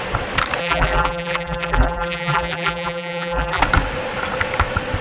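Irregular light clicks and knocks of metal as a pilot bushing puller is worked on the end of a crankshaft, over a steady hum.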